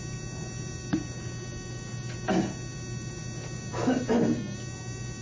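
Steady electrical hum with a thin high whine, broken by a single click about a second in and a brief voice sound a little past the middle.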